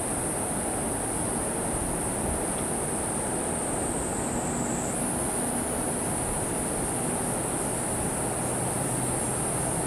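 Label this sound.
insects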